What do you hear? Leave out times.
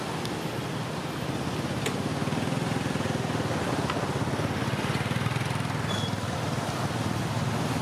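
Steady outdoor background noise: a constant low rumble with no distinct events.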